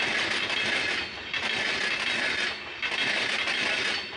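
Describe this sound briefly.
Passenger coaches of an LHB rake rolling past, their wheels running loudly and steadily on the rails.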